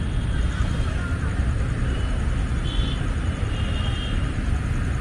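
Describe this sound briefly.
Outdoor city street ambience: a steady low rumble of distant traffic.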